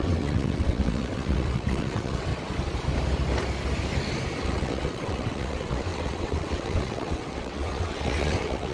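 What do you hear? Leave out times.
Steady engine rumble of a moving vehicle with wind noise on the microphone, and a few louder moments as other traffic goes by.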